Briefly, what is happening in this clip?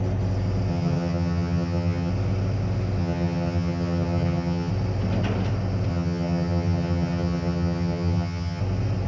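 Crane truck's diesel engine running steadily at a constant speed to drive the knuckleboom crane's hydraulics.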